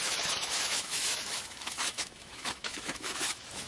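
Rustling and soft scuffing as a black stretch-suede ankle boot is pulled onto a foot. A few sharp little taps come about two to three seconds in.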